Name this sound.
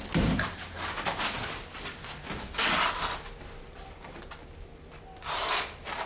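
thud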